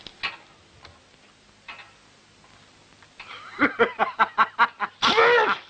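A man's loud laughter, coming in a quick run of short bursts about halfway through, then two longer drawn-out laughs. Before it there are only a few faint clicks.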